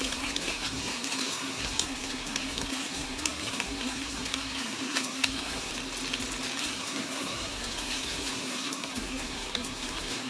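Cabbage, meatballs and other vegetables sizzling in a nonstick frying pan, with a steady hiss and scattered crackles while a wooden spatula stirs them. A steady low hum runs underneath.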